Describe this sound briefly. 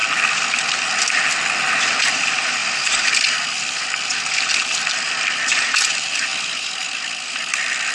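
Mountain bike rattling and clattering over a rough dirt forest trail, with tyres on dirt and stones and sharp knocks from bumps.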